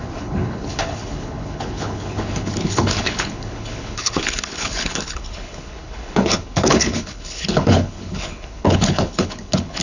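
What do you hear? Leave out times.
Split firewood logs being handled and stacked on a woodpile.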